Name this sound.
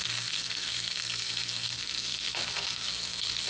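frying pan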